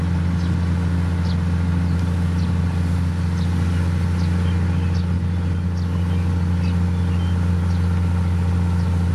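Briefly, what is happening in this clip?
Diesel engine of a heavy road-building machine running steadily at an even, low speed.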